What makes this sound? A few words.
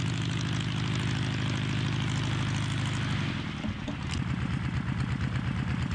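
light aircraft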